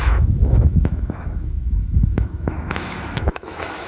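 Low rumbling with a few faint clicks; the rumble drops away about three and a half seconds in.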